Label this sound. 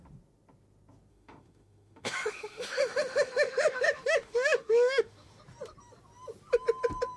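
laughter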